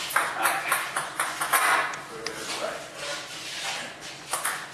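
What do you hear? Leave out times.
Table tennis rally.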